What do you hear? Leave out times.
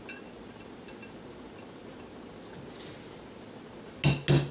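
Small hammer tapping a steel punch to drive the extractor pin of a Browning Hi-Power slide back flush, metal on metal.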